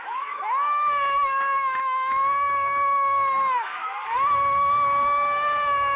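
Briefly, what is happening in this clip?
A group of children shouting and cheering during a tug-of-war.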